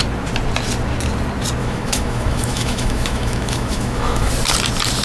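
A stack of baseball trading cards being handled: soft slides and taps of card stock as the cards are shuffled through and squared. The taps are a little louder about four and a half seconds in.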